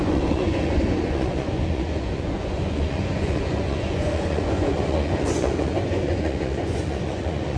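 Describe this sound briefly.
Freight cars of a Norfolk Southern train rolling past close by: a steady rumble of steel wheels on the rails.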